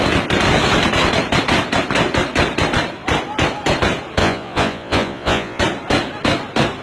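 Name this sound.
gunfire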